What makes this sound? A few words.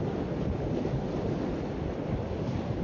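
wind and surf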